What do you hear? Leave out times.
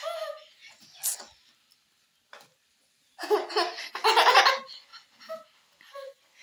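Children laughing in short bursts.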